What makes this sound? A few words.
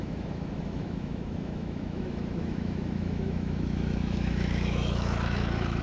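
vehicle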